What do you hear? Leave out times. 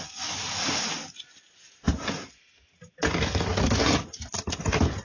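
A taped, plastic-wrapped cardboard parcel being opened: packing tape and plastic film tear and rustle, and cardboard scrapes and bumps.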